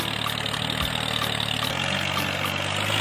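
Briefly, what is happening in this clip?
Tractor engine running steadily, with low tones that shift in pitch a few times.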